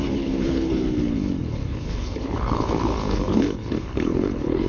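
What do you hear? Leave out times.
Dirt bike engine heard onboard, revving up and falling back again and again as the rider accelerates and shifts through the gears.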